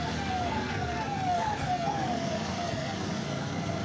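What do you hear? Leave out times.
Steady engine and road noise of traffic on the move.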